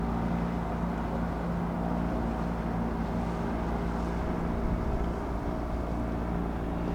some busy ducks, cars crossing the bridge, a boat passing by on the oder river
the city, the country & me: january 3, 2014